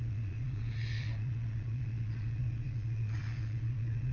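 Steady low hum of an idling motor vehicle, with two short hisses, about a second in and about three and a half seconds in.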